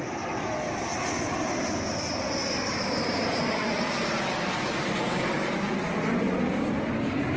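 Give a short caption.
Jet noise of a Dassault Rafale fighter, its twin M88 turbofans, as it flies low overhead on its landing approach. The rumble grows steadily louder.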